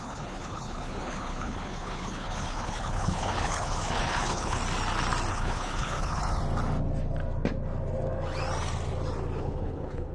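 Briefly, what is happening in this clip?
Electric RC car driving on paving slabs, its motor whining and tyres rushing in repeated bursts of acceleration with short pauses between them.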